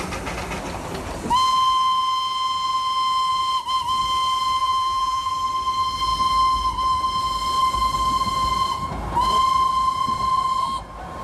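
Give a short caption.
Darjeeling Himalayan Railway toy train's steam locomotive whistling as the train runs.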